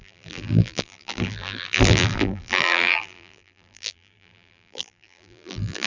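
Knocks, scrapes and thuds of someone climbing up metal steps into the cab of a Mertz 3250 Floater truck and settling in the seat, the two loudest thuds a little before halfway, then a few light clicks near the end.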